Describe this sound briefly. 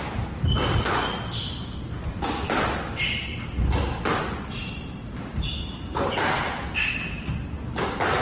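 Squash rally.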